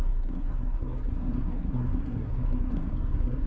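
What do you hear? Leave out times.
A car driving along a road: a steady low rumble of engine and tyre noise.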